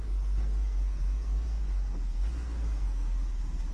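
A 1984 Chevy Champion motorhome's V8 engine running as it drives, heard inside the cab with the engine cover off: a steady low rumble.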